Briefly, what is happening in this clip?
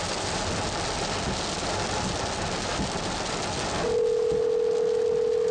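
Steady hiss of background noise.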